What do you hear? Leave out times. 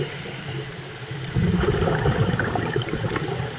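Scuba diver breathing through a regulator, heard underwater.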